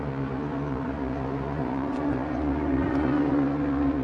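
A steady engine drone that swells a little about two and a half to three and a half seconds in, then eases off slightly.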